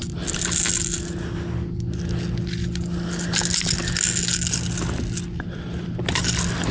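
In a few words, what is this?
motor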